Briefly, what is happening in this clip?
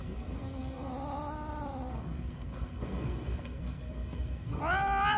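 Domestic cats calling while they wrestle in play.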